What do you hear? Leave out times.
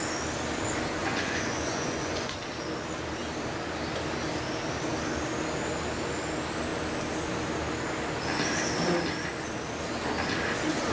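Several 1/10-scale electric radio-controlled touring cars racing on a carpet track, their motors whining high and gliding up and down in pitch as they accelerate and brake, over a steady rush of noise.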